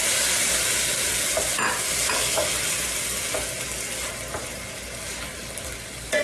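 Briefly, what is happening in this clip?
Cubed cooked chicken and its juices sizzling in a hot electric skillet of vegetables.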